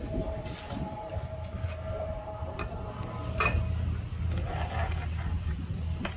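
Steady low outdoor rumble with a faint steady whine over it that stops about three and a half seconds in, where a single sharp knock sounds; a lighter click comes near the end.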